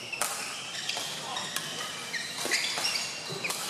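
Badminton rally: several sharp cracks of rackets hitting the shuttlecock, with short high squeaks of court shoes on the court mat between them, in a reverberant hall.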